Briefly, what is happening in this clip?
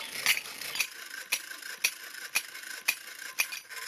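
Vintage battery-operated clapping monkey toy running: its small electric motor and gear train whir steadily.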